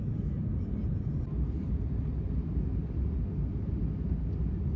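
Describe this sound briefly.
Steady low rumble of an Airbus A320-232's IAE V2500 turbofan engines and airflow, heard inside the passenger cabin during the climb after take-off.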